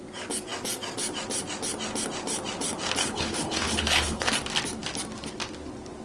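Rubber inflation bulb of a manual blood-pressure cuff being squeezed over and over, a quick train of airy puffs about three a second, pumping up the cuff on the arm. The pumping stops near the end.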